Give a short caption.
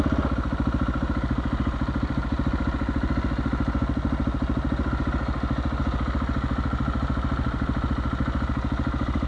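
Husqvarna 701 supermoto's single-cylinder engine idling through a Wings aftermarket exhaust, a steady pulsing beat.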